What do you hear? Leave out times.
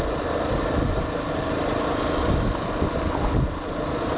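Honda XR 250 Tornado's single-cylinder four-stroke engine running steadily as the motorcycle is ridden.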